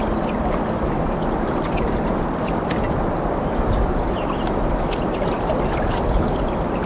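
River water lapping and gurgling against a fiberglass bass boat's hull, a steady wash with small scattered ticks.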